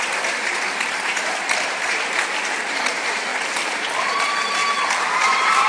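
Audience applauding, with a few cries rising over the clapping from about four seconds in.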